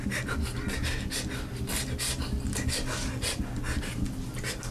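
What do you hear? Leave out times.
A man panting hard in quick, ragged breaths, the breathing of someone exhausted and frightened.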